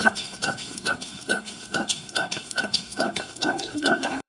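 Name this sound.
grinding stone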